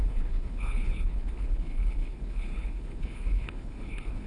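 Mountain bike rolling fast down a dirt singletrack: low rumble of the tyres and frame over the trail, with wind rushing over the action camera's microphone. Short higher-pitched sounds and ticks recur about every half second to a second.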